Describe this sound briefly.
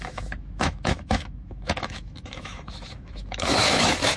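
Plastic snack bag of KitKat mini bars handled and crinkled.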